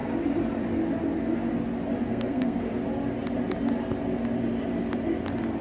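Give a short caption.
Steady low mechanical hum with a cluster of held tones, and a few faint clicks over it.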